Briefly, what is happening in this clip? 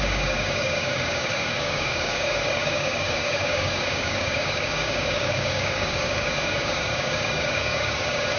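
Wood lathe motor running with steady tones while a turning tool works the spinning wood.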